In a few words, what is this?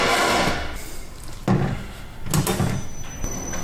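scraping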